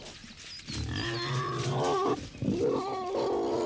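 Wild boars squealing and grunting, with pitched calls that rise and fall from about a second in.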